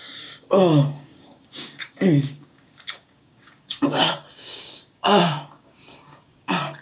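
A man reacting to very spicy noodles while eating: about five short groans that each fall in pitch, between breathy hisses of air drawn in and blown out through the mouth against the burn, with some chewing.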